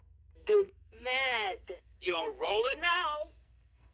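LeapFrog Think & Go Phonics toy's recorded voice speaking through its small speaker in several short phrases, ending about half a second before the end.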